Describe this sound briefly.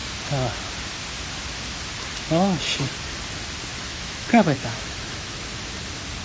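Steady hiss of rain falling during a downpour.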